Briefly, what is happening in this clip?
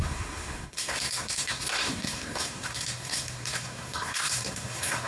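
Irregular run of sharp clicks and knocks from a biathlon shooting range, with a few louder cracks among them: small-bore biathlon rifles being handled and fired. A low steady hum sits underneath.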